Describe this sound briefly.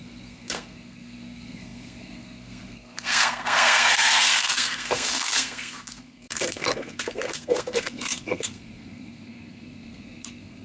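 Kitchen handling sounds over a low steady hum: small taps and clicks as toppings go onto food in an air fryer basket.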